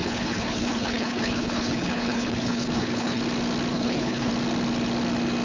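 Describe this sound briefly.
Steady drone of a vintage warbird's piston engine with rushing airflow, heard from inside the aircraft in level flight.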